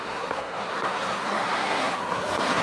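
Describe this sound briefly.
Street traffic with a car passing.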